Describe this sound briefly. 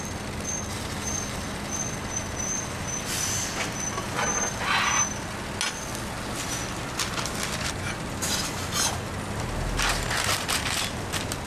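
Toast sizzling on a flat-top griddle, with the clicks and scrapes of a metal spatula. Denser rustling and handling noise comes in the last part, as the sandwich goes into a paper wrapper.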